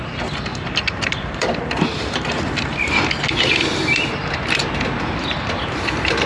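Scattered light clicks and rattles of wire spade terminals and a residential AC contactor being handled by hand as wires are worked on its terminals.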